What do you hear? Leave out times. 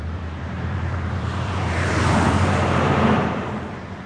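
Cars passing one after another on a highway, each a whoosh of tyre and engine noise that swells and fades, over a steady low traffic rumble.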